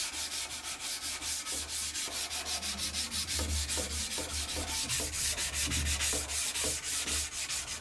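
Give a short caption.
Sandpaper being rubbed by hand along a steel kitchen knife blade in quick back-and-forth strokes, a continuous scratchy rasping, broken by a couple of brief gaps between shots.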